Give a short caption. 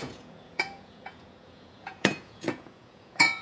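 Sharp clinks and knocks of a stovetop kettle being handled: its lid lifted off and set against the kettle, and the kettle moved on the cooktop. Some clinks ring briefly.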